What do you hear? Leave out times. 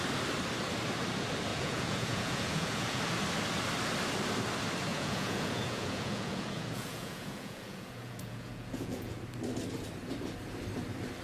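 A train running past on the track, its wheels clattering over the rail joints.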